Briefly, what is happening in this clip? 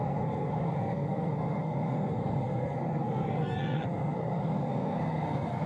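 Homemade high-velocity diesel burner firing into a small foundry furnace, running loud and steady with a strong low hum.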